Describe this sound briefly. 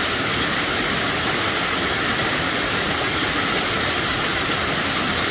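Mountain stream cascading over boulders into a shallow pool: a steady, bright rush of falling water.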